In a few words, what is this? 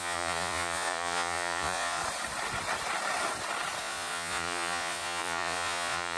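skis on snow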